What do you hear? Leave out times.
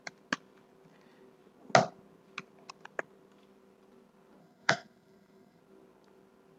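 Computer keyboard keystrokes, sparse and quiet.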